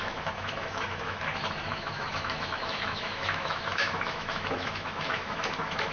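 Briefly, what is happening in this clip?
Fish and vegetable curry simmering steadily in a metal pan, with occasional short clicks of a wooden spatula against the pan as it is stirred.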